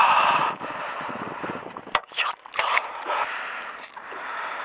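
Handling noise of fishing gear on a boat deck: a loud scrape at the start as the landing net is moved, then a few sharp knocks and clicks about two to three seconds in.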